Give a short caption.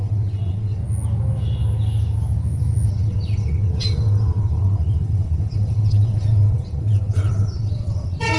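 Steady low rumble with a few scattered bird chirps.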